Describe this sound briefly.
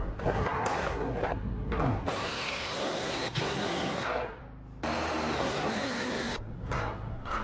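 Construction tool sounds: a drill driving screws into corrugated metal sheeting and a nail gun firing into wooden trim, in many short stop-start bursts and knocks.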